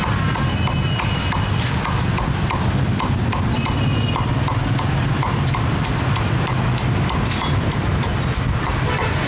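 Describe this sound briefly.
Meat cleaver chopping roast pork on a thick wooden chopping block.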